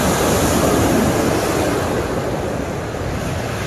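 Ocean surf breaking on a beach: a rush of waves that swells over the first couple of seconds and then eases off.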